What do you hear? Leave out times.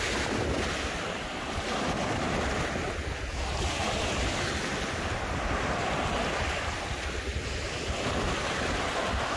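Baltic Sea waves breaking and washing up a beach.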